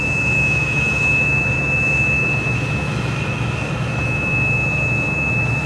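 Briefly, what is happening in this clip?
New Holland Clayson combine harvester running while harvesting rice.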